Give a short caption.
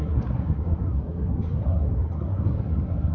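Steady low rumble of an aircraft hangar's rotating carousel turntable turning under a parked light aircraft, with a few faint clicks.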